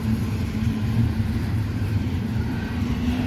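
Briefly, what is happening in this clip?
Double-stack intermodal container train rolling past: steady rumble and clatter of the well cars' wheels on the rails.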